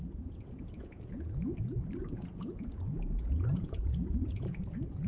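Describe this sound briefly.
Underwater ambience of steady low bubbling and gurgling water.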